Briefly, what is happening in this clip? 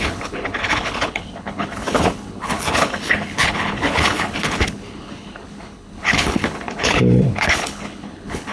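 Clear plastic clamshell packaging being handled and turned over, crinkling and crackling.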